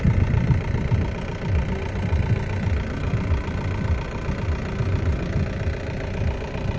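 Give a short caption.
Wind buffeting the microphone in irregular low gusts, over a steady engine hum.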